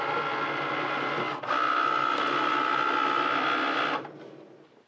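Cricut Maker cutting machine running: a steady motor whir that gets louder, with a higher whine added, about one and a half seconds in, then stops about four seconds in.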